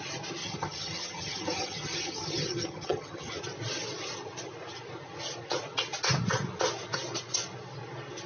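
A hand brushing flour across a wooden tabletop with a soft rubbing hiss, then a quick run of sharp taps of the hand on the table about two thirds of the way through.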